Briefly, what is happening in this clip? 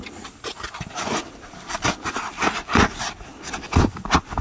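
Handling noises as a small die-cast model excavator is pressed back into its box and foam insert: soft scraping and rustling with a few sharp taps.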